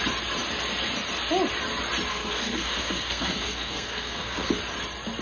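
A stew base sautéing in an Instant Pot's stainless steel inner pot, giving off a steady hiss, while a wooden spoon stirs it with quick scrapes and knocks against the pot. One sharper knock comes about four and a half seconds in.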